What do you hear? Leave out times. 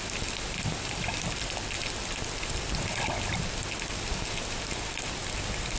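Underwater ambience picked up by a camera below the surface.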